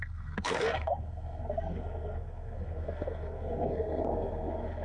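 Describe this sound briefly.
Sea water heard from a camera dipping below the surface.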